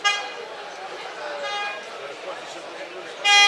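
Short toots of a tractor horn, three in quick succession, the last near the end the loudest and longest, over the steady babble of a large crowd.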